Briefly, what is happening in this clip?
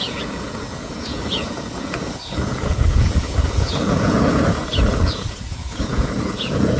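Piti broth simmering in an open clay pot, with irregular low bubbling that comes and goes in surges.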